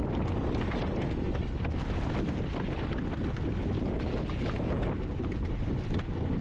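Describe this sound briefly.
A small fishing boat under way at sea: a steady low rumble of the boat's engine and heavy wind buffeting the microphone, with brief louder gusts now and then.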